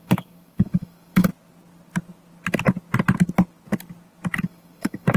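Typing on a computer keyboard: irregular keystrokes, several in quick runs with short pauses between.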